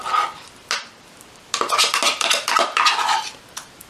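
A spoon scraping mashed avocado out of a plastic measuring cup into a glass bowl, with clicks and clinks against the cup and bowl. There is a tap at the start and another just before a second in, then a busy stretch of scraping and clinking from about two to three and a half seconds in.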